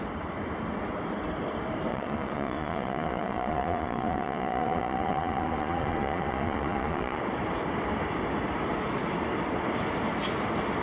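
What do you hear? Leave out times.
Airbus A380 jet engines running as the airliner rolls along the runway.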